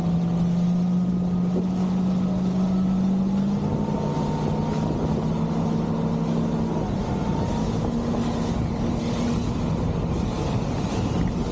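Motorboat engine running at steady speed, with a drone that shifts pitch slightly a couple of times, under wind buffeting the microphone and water rushing past the hull.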